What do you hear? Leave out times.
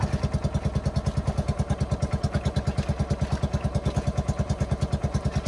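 A small engine running at a steady speed, an even, rapid pulse that keeps the same pace with no revving.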